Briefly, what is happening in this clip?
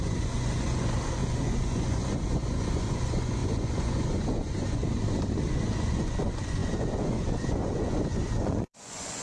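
Motorcycle engine running steadily while riding a rough road.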